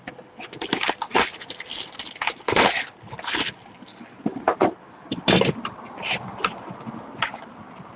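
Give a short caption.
Trading-card box packaging being cut and torn open by hand: a string of short, scratchy rips and crinkles at an uneven pace.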